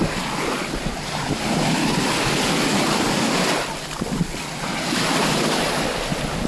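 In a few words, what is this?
sea waves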